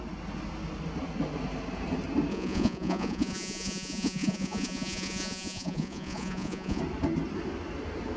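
Steady rumble of an electric train running, heard from inside its toilet compartment. In the middle, a washbasin tap runs water into the sink for about two seconds and stops.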